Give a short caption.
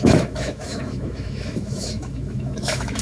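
Soft thumps and scuffs of toys being moved and knocked about on a carpet by hand.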